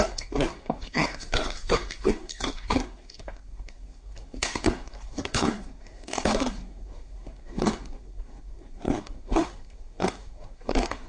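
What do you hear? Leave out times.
Ice blocks coated in matcha powder being bitten and chewed.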